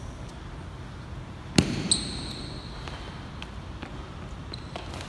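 Boxing sparring in a large hall: a single sharp thud a little over one and a half seconds in, followed by a short high squeak, over the steady hum of the hall. A few faint knocks come near the end.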